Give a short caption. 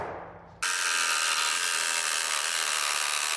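Six sharp knocks in quick succession, each ringing away.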